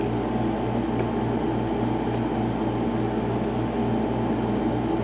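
Steady low mechanical hum of room background noise with a slight even pulse, and a few faint light clicks of metal tweezers against small lock parts.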